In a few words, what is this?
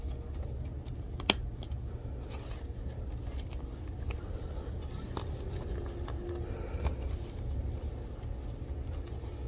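zipper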